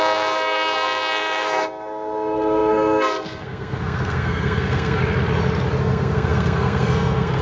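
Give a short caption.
Diesel locomotive approaching and sounding its air horn.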